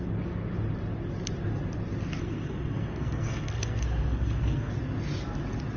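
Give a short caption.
Steady low background rumble with a few faint, scattered clicks.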